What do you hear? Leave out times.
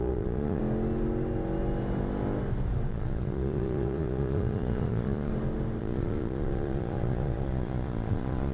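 Ford Focus ST engine heard from inside the cabin under hard track driving, its pitch climbing steadily, breaking at gear changes and climbing again several times, with a drop as the car slows for a corner, over a steady rush of tyre and wind noise.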